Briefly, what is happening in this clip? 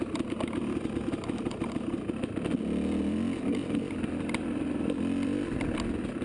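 Dirt bike engine revving up and down over and over as the rider accelerates and shifts gears on a rough trail.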